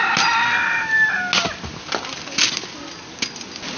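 A rooster crowing once, a held call with a falling end lasting under two seconds. Two sharp knocks of a machete chopping fall during the crow, and a few fainter knocks follow.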